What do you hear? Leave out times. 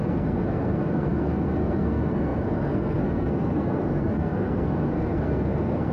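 Steady airliner cabin noise in flight: a constant drone of jet engines and airflow, with a thin steady whine above it.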